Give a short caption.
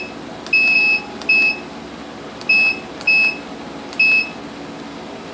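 Universal washing machine control panel's buzzer beeping as its buttons are pressed: about ten short, high beeps at uneven intervals, one held a little longer, with a long gap before the last.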